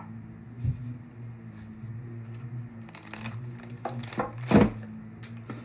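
Handling noise as a cordless band saw is moved about and set down on a plastic bag: plastic crinkling and rustling, with a light knock about half a second in and a louder knock about four and a half seconds in. A low steady hum runs underneath.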